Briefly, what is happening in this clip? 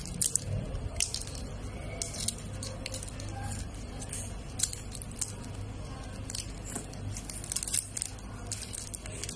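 Thin plastic wrapper crinkling and crackling in irregular bursts as a stick of modelling clay is unwrapped by hand, over a steady low hum.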